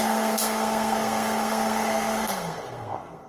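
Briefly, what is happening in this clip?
Hot-air popcorn maker's fan motor running steadily as it roasts coffee beans, with scattered sharp cracks from the beans.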